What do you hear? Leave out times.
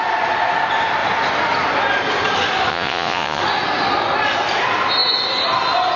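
Indoor basketball gym ambience in a large hall.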